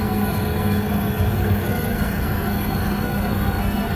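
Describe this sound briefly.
Food 3D printer running as it extrudes and builds up layers: a steady motor hum, with faint high-pitched tones that shift a few times.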